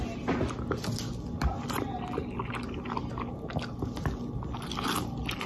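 A person eating pesto pasta straight from the plate with the mouth alone, no hands: faint chewing and wet mouth sounds, with many small scattered clicks and smacks.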